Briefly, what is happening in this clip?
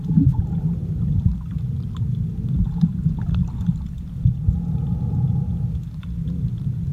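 Muffled underwater sound picked up by a camera in a waterproof housing: a steady low rumble of water moving against the case, with scattered sharp clicks and crackles.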